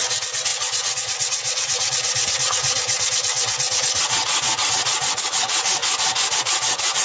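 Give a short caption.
A strip of abrasive sanding cloth pulled quickly back and forth, shoeshine-style, across the striking face of a steel hammer head held in a vise: an even rasping in rapid regular strokes.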